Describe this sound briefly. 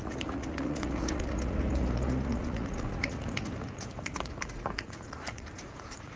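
Chihuahua licking and lapping at a soft jelly-topped dog cake in a plastic cup: a rapid, uneven run of small wet licking clicks.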